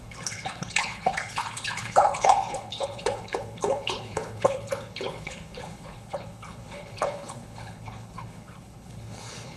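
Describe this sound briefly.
Chicken stock pouring from a paper carton into a glass measuring cup.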